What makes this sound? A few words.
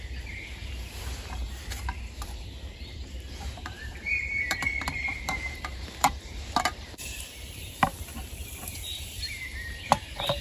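frying pan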